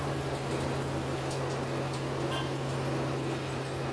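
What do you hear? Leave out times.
Inside a city transit bus under way: a steady low hum from the engine and ventilation with an even wash of road noise.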